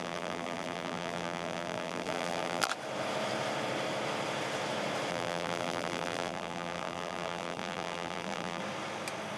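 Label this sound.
truck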